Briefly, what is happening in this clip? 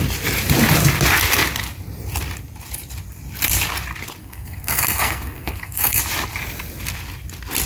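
Potted begonia plants being cut back with a hand cutting tool: about seven sharp snips spread through.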